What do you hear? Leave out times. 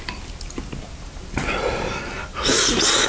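A man slurping noodles from a bowl of soup.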